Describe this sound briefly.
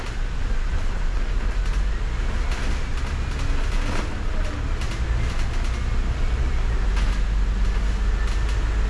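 Double-decker bus under way, heard from its upper deck: a steady low engine rumble, a faint whine that climbs in pitch several times as the bus accelerates, and scattered clicks and rattles.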